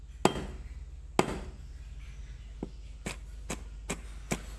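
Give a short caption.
Cleaver chopping shallots on a thick wooden chopping block.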